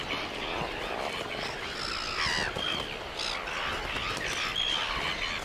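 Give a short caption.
Seabird colony of Atlantic puffins and black-headed gulls calling over one another: a dense chatter of many high calls.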